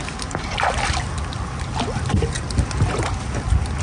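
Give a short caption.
Hands and a pole sloshing and splashing in shallow floodwater while debris is cleared from a clogged culvert inlet.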